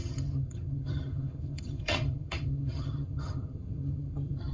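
A steady low room hum with a few light handling knocks and one sharp click about two seconds in. Near the end a hand works the bathroom sink's lever faucet and a rush of water starts.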